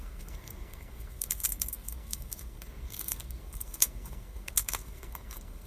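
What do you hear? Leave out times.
Shells of fire-roasted chestnuts cracking and crinkling as they are peeled by hand, in sharp, scattered snaps.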